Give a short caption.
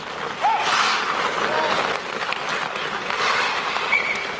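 Ice hockey in play: skates scraping and carving on the ice, sticks and puck clacking in sharp knocks, and players calling out a few short shouts.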